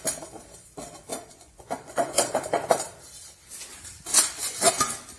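Irregular clinks and light knocks of hard objects, with a busier spell of clatter in the middle.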